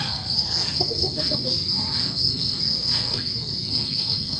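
Steady high-pitched drone of insects, with faint clucking of chickens in the background.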